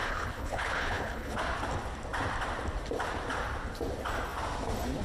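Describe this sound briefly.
A dog tugging on a rag bite toy with a trainer on a rubber-matted floor.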